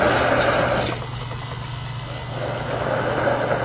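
Battery-powered toy train running on plastic track, a whirring rattle that drops away about a second in and swells again near the end.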